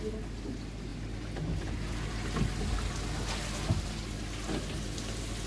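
Water running and splashing in a koi pond's sieve filter chamber as the sludge-laden sieve screen is lifted out, dripping, with a couple of light knocks from the screen being handled.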